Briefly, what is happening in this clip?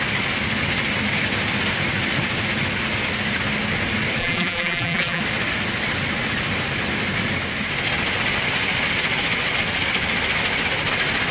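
Heavy railway track-renewal machinery at work.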